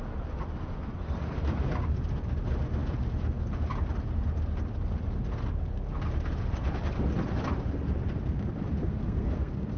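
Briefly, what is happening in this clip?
Car driving along a road: steady low engine and tyre rumble, with scattered light knocks and rattles and a few brief high squeaks.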